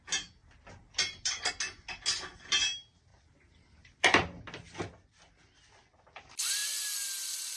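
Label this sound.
angle grinder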